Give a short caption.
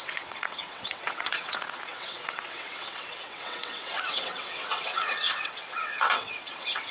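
Scattered small clicks and taps of hands handling wires and a trailer connector at a truck's bumper, with a few faint bird chirps.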